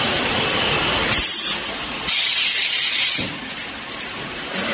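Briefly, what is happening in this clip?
Conveyor-belt vacuum packing machine running with a steady hum, broken by about five sharp hisses of air.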